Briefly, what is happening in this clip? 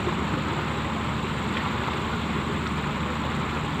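Steady rush of flowing floodwater, with a low steady hum underneath.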